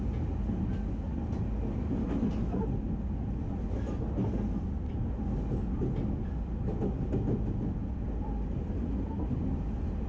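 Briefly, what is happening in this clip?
Running noise heard inside the motor car of a JR 209-series electric commuter train under way: a steady low rumble of wheels on rail with a constant hum.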